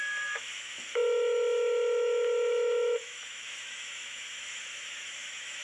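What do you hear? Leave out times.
A cordless phone call heard through a scanner's speaker: a quick run of keypad dialing tones, a short higher beep.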